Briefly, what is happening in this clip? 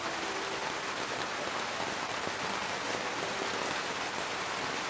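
Steady heavy rain: a dense, even hiss with no breaks.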